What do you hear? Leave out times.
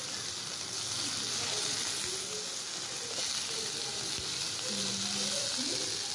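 Boneless marinated chicken pieces sizzling steadily in hot oil in a nonstick frying pan.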